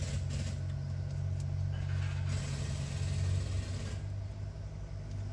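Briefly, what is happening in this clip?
An engine idling steadily, a continuous low drone, with a few light metallic clicks from wrenches on the valve rocker gear.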